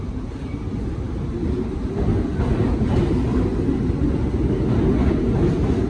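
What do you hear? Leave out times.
Bombardier R62A subway train pulling out of an underground station.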